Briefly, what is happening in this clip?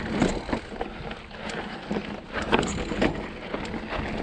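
Mountain bike rolling over rocky dirt singletrack: tyres crunching on dirt and stones and the bike rattling and clicking over bumps, with wind rumbling on the microphone.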